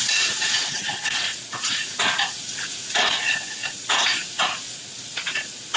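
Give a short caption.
Chopped bok choy stems going into hot oil in a skillet on high heat.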